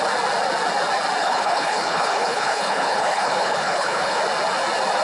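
Steady faint background noise, an even hiss, with one short click just after the start.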